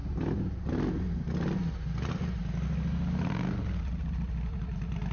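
Large cruiser motorcycle engine revved in a series of quick blips, a deep rumble that surges about twice a second, then settles to a steadier run near the end.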